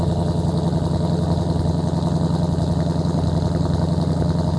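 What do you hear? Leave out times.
2012 Ford Mustang GT's 5.0 V8, breathing through Flowmaster Outlaw mufflers and a JBA off-road H-pipe, idling loud and deep just after a cold start.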